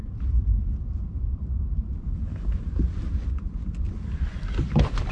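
Camera handling noise with a steady low rumble and faint scattered clicks, then louder rustling of fabric and a little water movement near the end as a hand presses bedding at the edge of the floodwater in the trench.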